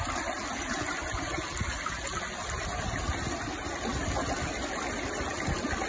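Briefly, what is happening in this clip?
Glacial meltwater stream running fast over rocks in an ice channel: a steady rushing of water.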